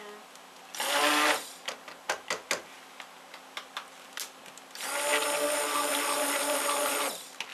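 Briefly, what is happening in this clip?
Electric stick blender running in short bursts in a plastic pitcher of cold-process soap batter.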